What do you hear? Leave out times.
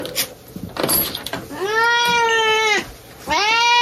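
A domestic cat meowing over and over.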